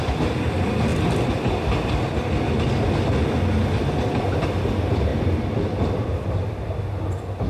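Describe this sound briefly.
Mizushima Rinkai Railway MRT300 two-car diesel railcar passing.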